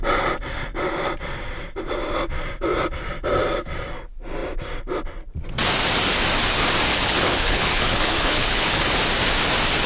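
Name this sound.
TV static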